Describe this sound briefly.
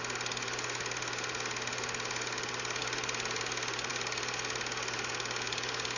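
8mm film projector running: a steady motor hum with a mechanical whir that does not change.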